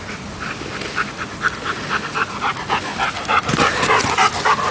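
A dog panting rapidly, about four to five breaths a second, faint at first and louder and closer from nearly four seconds in.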